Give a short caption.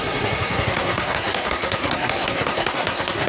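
Many machine guns firing at once in long, overlapping bursts of automatic fire, with a few louder single bangs standing out above the rattle.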